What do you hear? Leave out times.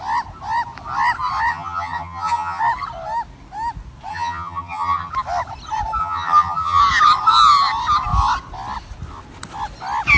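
Australian magpies fighting: harsh squawking.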